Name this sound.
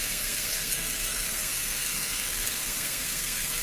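hiss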